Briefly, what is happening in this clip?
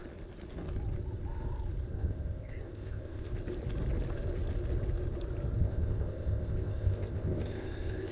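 Wind rushing over the microphone and the rumble of gravel-bike tyres rattling down a rough dirt descent, with scattered clicks and knocks from the bike.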